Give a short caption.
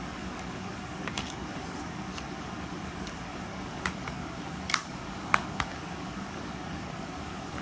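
Scattered clicks and taps of a plastic Blu-ray case being handled.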